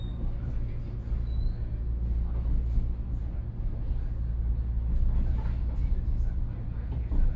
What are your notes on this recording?
Inside the train, Ordinary EMU, Sony PCM D50 + Soundman OKM II